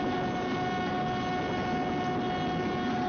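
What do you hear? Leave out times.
2 ft 6 in narrow-gauge passenger train sounding one long, steady horn blast over the rumble and clatter of its coaches running past.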